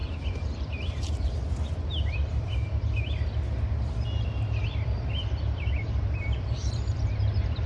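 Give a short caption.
Small birds chirping repeatedly over a steady low rumble that slowly grows louder: a diesel freight train drawing near.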